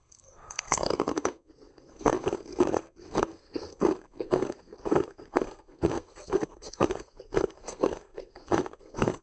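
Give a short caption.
Crunching frozen rose-shaped ice treats.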